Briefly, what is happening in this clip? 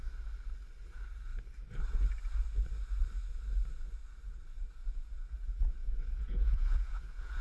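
Wind buffeting the microphone of a skier's action camera during a downhill run, a heavy low rumble, over the irregular hiss and scrape of skis sliding on soft snow.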